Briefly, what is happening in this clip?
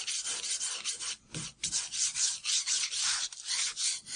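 Sanding block with sandpaper rubbing along a small model-aircraft wing in quick back-and-forth strokes.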